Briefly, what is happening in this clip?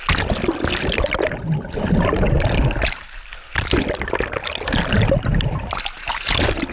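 Water churning and bubbling around a camera held close in the water as a swimmer's arms stroke through it.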